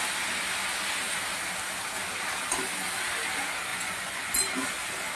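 Spinach and chopped vegetables frying in a metal wok (kadai) with no added water: a steady, faint sizzle as a metal spatula stirs and turns the greens, with two light clicks of the spatula against the pan.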